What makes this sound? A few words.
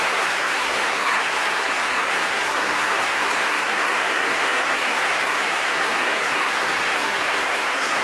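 applause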